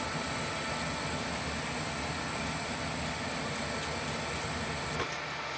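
Gas burners and draft inducer of a 90%+ efficient furnace running with a steady low roar. About five seconds in, the burner flame cuts out with a click and the roar drops, leaving the inducer humming: the high-limit switch has opened because the furnace is overheating with its blower unplugged.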